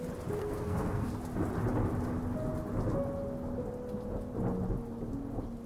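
Steady rain with a low rolling rumble of thunder that swells through the middle and eases near the end.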